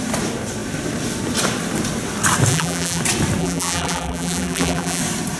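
Irregular footsteps and light knocks over a low steady hum, several sharper knocks clustered about two and a half seconds in.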